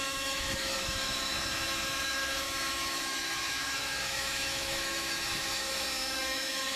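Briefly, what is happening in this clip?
Align T-Rex 600 Nitro RC helicopter's two-stroke glow engine running at flight revs with the rotor spinning. Its pitch shifts up and down as the helicopter manoeuvres.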